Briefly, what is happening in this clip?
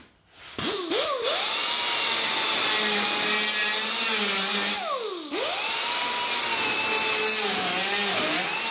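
A small right-angle grinder with a worn-down grinding wheel grinding steel, opening out a round hole in a sheet-steel hood.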